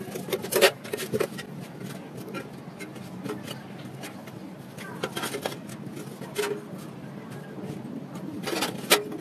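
Scattered knocks and clinks of metal parts being handled, with the loudest knocks about a second in and near the end.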